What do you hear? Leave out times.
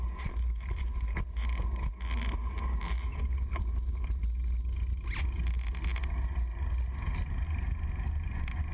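Wind rumbling on the microphone of an action camera riding along on a bicycle at speed, with frequent small knocks and rattles from the bike jolting over rough ground.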